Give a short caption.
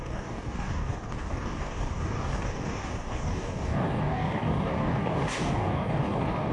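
Ka-52 attack helicopter heard from a camera mounted on its fuselage.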